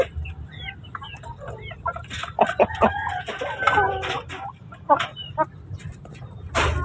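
Basilan native chickens clucking, with short high chirps early on and louder clucks from about two and a half seconds in.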